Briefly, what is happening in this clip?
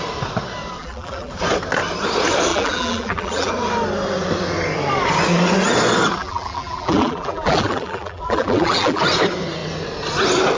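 Arrma 8S brushless RC truck driving hard on skatepark concrete: the electric motor whines, rising and falling in pitch with the throttle, over tyre scrub and repeated sharp knocks and clatters as the truck bounces and hits the ramps and bowl.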